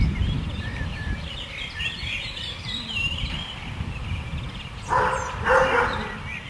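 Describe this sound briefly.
Small birds chirping and singing throughout.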